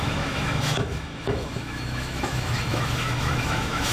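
Two sharp chops about half a second apart, about a second in: a butcher's heavy knife cutting through a goat carcass into a wooden chopping block, over a steady low hum.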